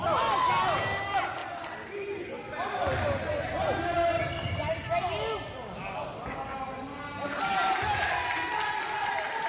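Live youth basketball game on a hardwood gym floor: sneakers squeaking as players run and cut, the ball bouncing, and spectators' voices calling out in the background, all overlapping continuously.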